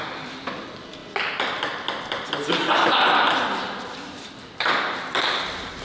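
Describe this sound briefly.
Table tennis rally: the ball clicks again and again off the paddles and the table. Players' shouts come between the hits.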